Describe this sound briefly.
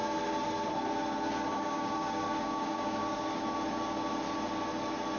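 Instrumental accompaniment of held drone notes, several steady pitches sounding together.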